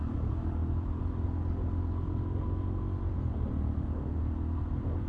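Suzuki DR-Z400SM single-cylinder four-stroke engine running at a steady cruise while the bike is ridden on the road.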